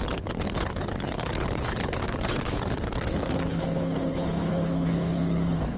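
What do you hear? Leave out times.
Twin V8 engines of a 600 hp jet boat running under way, mixed with a loud rush of wind on the microphone.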